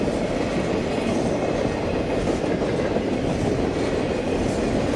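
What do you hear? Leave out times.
A Triple Crown RoadRailer train, highway trailers riding on rail bogies, rolling past with a steady rumble and clatter of steel wheels on the rails.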